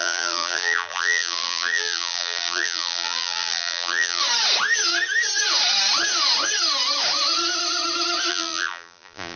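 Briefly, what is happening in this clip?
Pneumatic air drill drilling out rivets in the steel core support panel: a loud whine whose pitch repeatedly sags and recovers as the bit bites.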